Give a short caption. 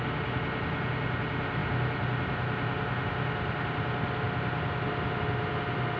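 Boat engine running steadily, heard from on board.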